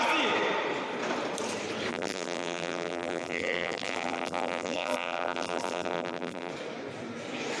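Voices calling out in bursts, echoing in a large sports hall, with a few sharp knocks of blows landing between two fighters.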